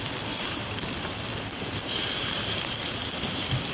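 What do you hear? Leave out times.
Venison burgers sizzling on a barbecue grill: a steady hiss with faint pops and crackles that swells a couple of times.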